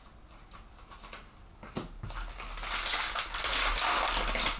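Trading-card pack being handled and opened: foil wrapper crinkling and cards sliding against each other, building to a loud crackle about four seconds in.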